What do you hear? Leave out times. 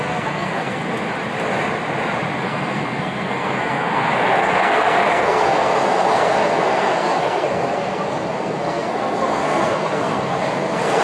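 Cabin running noise of a JR West 521 series electric train under way: a steady noise of wheels on rail with a few faint clicks.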